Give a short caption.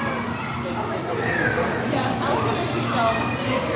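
Many children shouting and squealing over a constant din of voices in a busy indoor play hall.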